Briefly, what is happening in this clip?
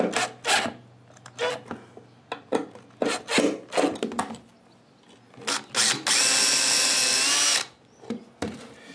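Cordless drill running in short runs, its motor whining, as it pre-drills small holes for screws through brass latch hardware into the wood.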